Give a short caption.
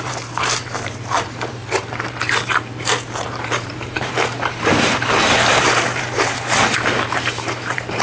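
Close-up chewing of crunchy raw greens: many small crisp crunches.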